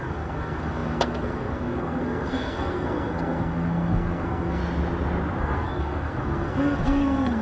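Steady hum of a car heard from inside the cabin, its engine and ventilation running, with a single sharp click about a second in.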